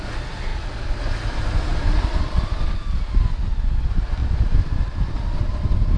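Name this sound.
jeepney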